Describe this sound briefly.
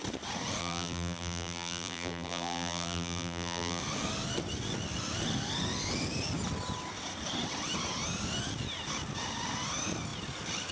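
Electric motors and gears of 1/10 off-road RC buggies, the onboard Team Associated B74.1 among them, whining and rising in pitch again and again as they accelerate along the track, over a steady hiss.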